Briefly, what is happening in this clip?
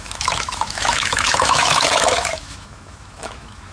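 A soapy sponge squeezed and wrung out in a basin of water, over and over.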